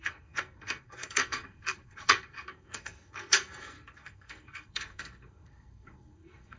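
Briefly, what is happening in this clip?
Hand socket ratchet clicking in irregular runs of quick clicks as the rear shock absorber's top mounting bolt is done up.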